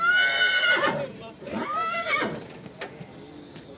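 A horse neighing: a loud, high whinny over the first second that drops in pitch at its end, then a second, shorter call that rises and falls about two seconds in.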